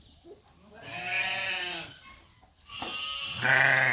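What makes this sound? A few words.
sheep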